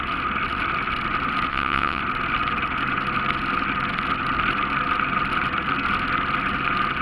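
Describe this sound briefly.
ATV engine running at a steady pace while riding along a trail, an even drone with no changes in speed.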